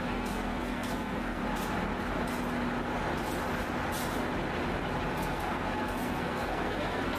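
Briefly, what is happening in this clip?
A New Jersey Transit diesel locomotive running as it rolls past with its train: a steady engine drone with a constant low hum over the rumble of the wheels on the rails.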